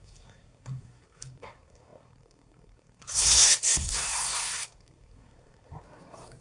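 Vinyl wrap film being cut along a car grille bar in one fast stroke: a loud rasping rip about three seconds in, lasting about a second and a half with a short break near the start. A few faint clicks and rustles of handling come before it.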